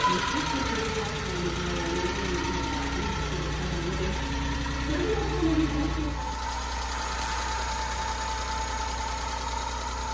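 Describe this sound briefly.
Small engine of a Suzuki Carry kei truck idling steadily under a voice talking.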